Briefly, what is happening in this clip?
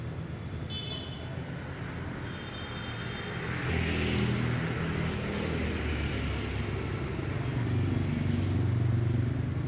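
City street traffic.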